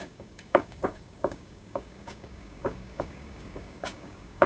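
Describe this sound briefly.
Kitchen knife slicing sausages on a cutting board.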